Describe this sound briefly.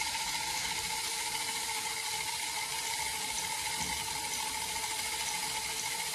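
Whizzer toy steam turbine with a sheet-metal can boiler running: a steady hiss of steam with a thin whine that slowly falls in pitch.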